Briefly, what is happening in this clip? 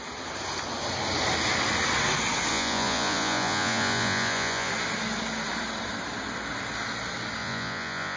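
A rewound microwave oven transformer driving a couple hundred amps at about 2 volts through a short piece of wire coat hanger, which heats until it glows: a steady hiss with a low hum underneath.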